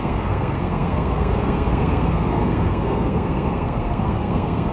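Steady road traffic noise with wind rumbling on the microphone.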